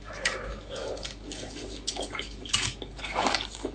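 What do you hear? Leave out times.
Close-miked eating of spicy marinated fertilized eggs (活珠子): gloved fingers breaking and peeling the wet eggs, with small crackles, squelches and chewing throughout.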